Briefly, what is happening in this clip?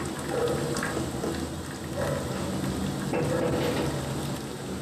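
Hot water pouring in a thin stream from an electric kettle into a large aluminium tray around bowls of milk: a faint steady trickle.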